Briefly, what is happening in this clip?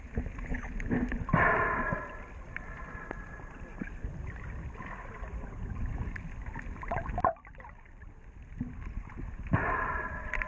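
Muffled sloshing of water against an underwater camera.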